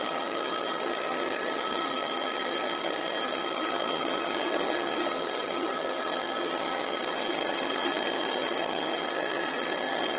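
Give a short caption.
Helicopter engine and rotor noise heard inside the cabin: a loud, steady drone with a constant whine.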